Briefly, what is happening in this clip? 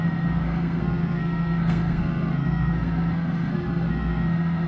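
Steady low hum of room tone, like an appliance or fan running.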